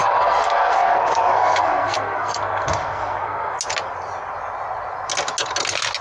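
Ratchet and socket on an extension undoing a 10 mm earthing nut, the ratchet clicking evenly about two to three times a second, then a few sharp metallic clicks and clinks near the end as the nut and socket are handled.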